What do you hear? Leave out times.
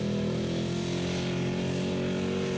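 1985 Chevrolet pickup's engine running at high, held revs under heavy load as it drags a truck-pull weight sled.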